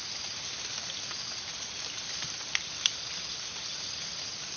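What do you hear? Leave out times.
Light rain falling: a soft, steady patter with a few sharp ticks scattered through.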